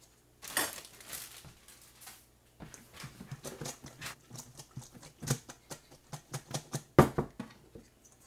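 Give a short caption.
Spoon clinking and scraping against a stainless steel mixing bowl as raw pork pieces are stirred in teriyaki marinade, an irregular run of clicks with a few sharper knocks.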